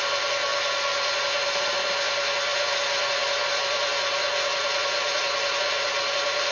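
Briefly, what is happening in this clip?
Recycled refrigerator compressor running as a vacuum pump, a steady mechanical hum with a few fixed tones.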